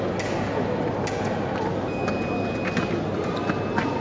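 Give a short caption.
Foil fencing bout in a large echoing hall: sharp clicks of blades and feet on the piste, short high squeaks, and voices in the background.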